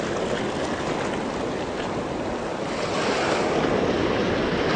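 Small waves washing in over the reef rocks at the water's edge, with wind on the microphone. The wash swells louder about three seconds in.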